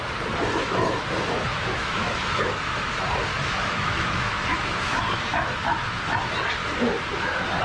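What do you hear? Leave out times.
Pen of pigs grunting over a steady background rumble.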